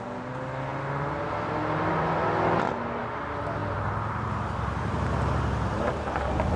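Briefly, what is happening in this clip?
Sports car accelerating hard away.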